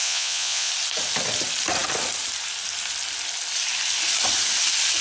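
Chopped green capsicum sizzling in hot oil with spices in a stainless steel kadhai. There are a couple of sharp clicks about a half and one and a half seconds in, and in the second half a silicone spatula scrapes and stirs the pieces.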